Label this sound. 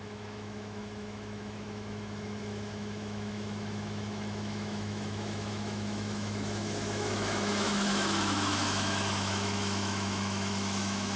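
loader engine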